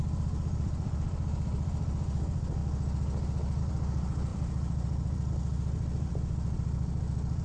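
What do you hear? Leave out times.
2014 Harley-Davidson Ultra Limited's Twin Cam 103 V-twin engine running steadily at road speed, with wind and road noise.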